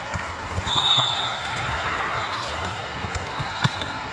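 Busy volleyball gym: volleyballs thudding irregularly on the hardwood court floor over a steady murmur of voices, with a short high squeak about a second in.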